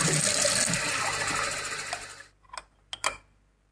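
Water running from a kitchen tap into a stainless steel sink, fading out about two and a half seconds in, followed by three brief knocks.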